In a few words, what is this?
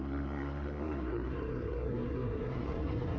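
motorcycle engine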